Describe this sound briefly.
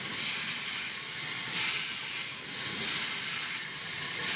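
Wide-belt metal sanding machine running, its abrasive belt grinding over perforated metal plates as they feed through.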